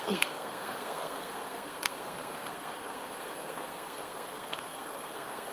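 Steady outdoor background hiss with a thin, high, steady insect drone over it. A few sharp clicks stand out, the loudest about half a second and about one and a half seconds in.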